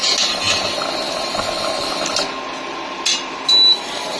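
A pot of rice boiling steadily on a stove, with a sharp click a little past three seconds and a short high tone just after.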